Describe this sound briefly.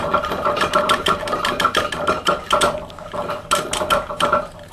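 Spinning fishing reel cranked fast by hand, its gears whirring with rapid clicking as line is wound on from a spool turning in a vise.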